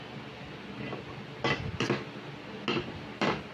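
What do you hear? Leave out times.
Kitchen handling sounds around a stainless steel pot on an induction cooktop.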